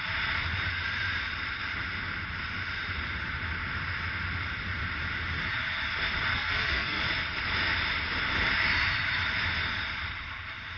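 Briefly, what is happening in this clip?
Steady rushing wind noise on the microphone while kite skiing in strong wind.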